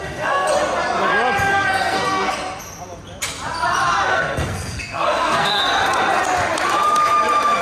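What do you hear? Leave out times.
Volleyball rally in a school gym: the ball is served and struck back and forth with sharp slaps, while players and spectators call out, all echoing in the large hall.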